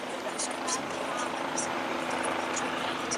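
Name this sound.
machinery hum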